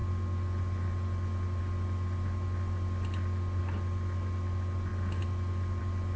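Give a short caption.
Steady low electrical hum of the recording background.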